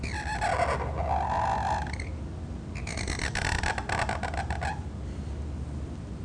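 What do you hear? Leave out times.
Reed pen (qalam) scratching across paper in three strokes.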